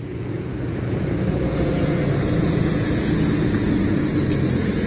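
A passing engine's steady drone, swelling over the first couple of seconds, holding, then easing a little near the end.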